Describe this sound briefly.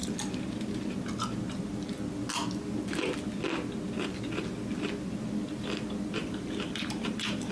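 Close-miked chewing and biting with crisp crunches, typical of raw carrot sticks eaten alongside boneless chicken wings.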